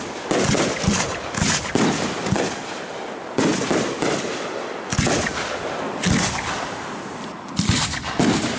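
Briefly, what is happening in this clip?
Aerial fireworks display.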